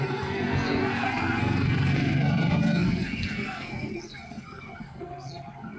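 Passing road traffic: a motor vehicle's engine rumble swells about two seconds in, then fades away.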